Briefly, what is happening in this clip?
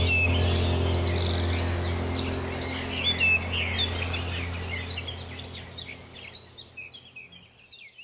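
Small birds chirping and trilling over a low steady hum.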